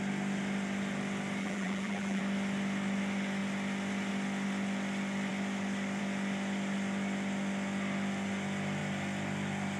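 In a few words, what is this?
screw conveyor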